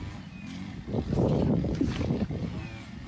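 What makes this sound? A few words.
tiger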